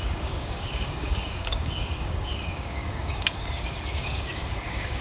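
Low steady rumble of a wood-fired storm kettle burning hard, flame rising out of its chimney as the water heats toward the boil, with a few small crackles. Faint bird chirps sound over it.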